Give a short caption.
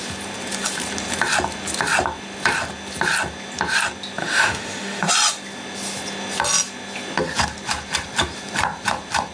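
A Misono UX10 chef's knife mincing flat-leaf parsley on a wooden cutting board: a run of regular knocks as the blade strikes the board.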